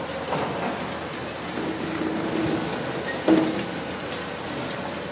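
Demolition excavator's jaws crushing a reinforced-concrete building, with a steady hiss of crumbling debris and dust-suppression water spray and a sharp crunch about three seconds in.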